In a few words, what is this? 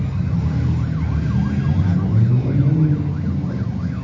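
car engine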